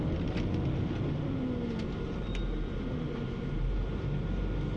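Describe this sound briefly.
Cabin noise of a moving bus: steady engine and road rumble.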